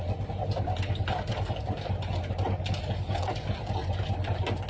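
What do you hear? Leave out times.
Fishing boat's engine running steadily, with frequent irregular knocks and slaps of skipjack tuna landing and flapping on the wooden deck.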